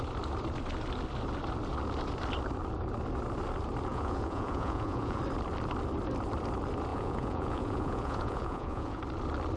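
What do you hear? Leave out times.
Steady wind buffeting on a camera riding along with a mountain bike, over the rumble of knobby tyres rolling on a gravel and dirt road.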